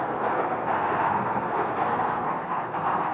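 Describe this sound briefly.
Steady rumbling roar of a blasted steel truss bridge span collapsing into the canal, with debris and water crashing as it falls.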